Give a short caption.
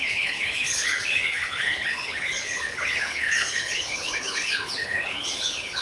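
White-rumped shamas (murai batu) singing loudly and without pause: a dense, overlapping stream of quick whistled and chattering phrases that glide up and down, as from several caged birds singing at once.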